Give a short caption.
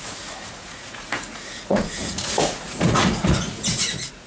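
Clothes rustling and a metal belt buckle clinking as a leather belt is unbuckled, heard as a run of short sharp clicks and knocks.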